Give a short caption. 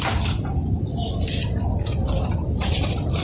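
Birds chirping now and then in short calls over a steady low rumble.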